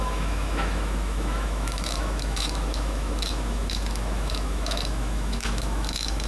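Small zigzag-edged scissors snipping through wig lace in a series of faint, irregular snips.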